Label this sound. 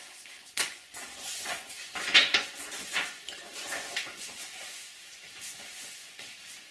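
handling noise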